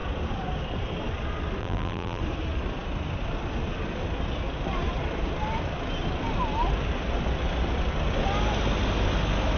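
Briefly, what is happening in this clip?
Busy city street ambience: road traffic passing steadily.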